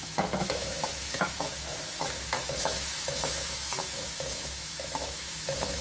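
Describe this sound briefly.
Diced tomatoes frying in hot oil with onion and garlic, sizzling steadily, while a metal slotted spoon stirs and scrapes against the aluminium pan with frequent short clicks.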